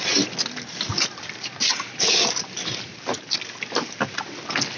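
Irregular scuffs, clicks and short rustles of footsteps and backpacks as people step off a boat onto a rocky, muddy bank.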